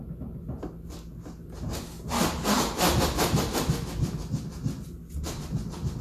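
Front tyres scrubbing and rubbing on the concrete floor as the steering of an EF Honda Civic with a manual rack is turned with the car stationary. It is a rough, rapid scraping, fainter at first and loudest from about two and a half seconds in, with a short break near the five-second mark. No heavy clunk comes through, which suggests the new rack end bushing and rack adjustment have largely cured the clunk.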